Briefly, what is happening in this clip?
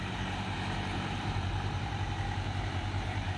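Diesel tractor engines, including a Swaraj 735 FE, running steadily as the tractors pull trolleys through shallow river water.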